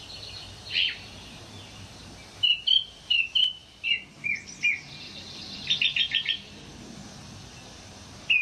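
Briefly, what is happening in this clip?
Songbirds chirping and trilling in short clusters of high, quick notes, with brief pauses between them.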